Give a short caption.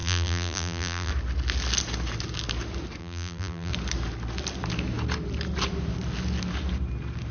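Slime mixed with foam cubes being squished and kneaded by hand, with wet crackling and popping.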